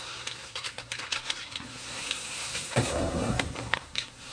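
Scattered light clicks and rattles of hard plastic toy parts being handled, with a duller thump about three seconds in.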